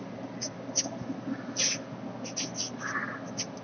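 Felt-tip marker writing on paper: a run of short, faint scratching strokes, the strongest about one and two seconds in.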